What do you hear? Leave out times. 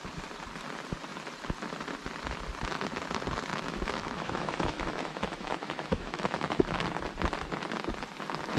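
Steady rain falling, with a dense ticking of many small drops.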